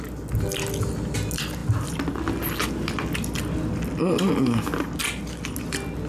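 Close-miked biting and chewing on buttered corn on the cob from a seafood boil, with wet smacks and small crunches. About four seconds in there is a short hummed vocal sound.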